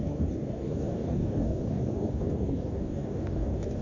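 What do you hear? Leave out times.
Boat's outboard motor running steadily at low speed, holding the boat against the river current.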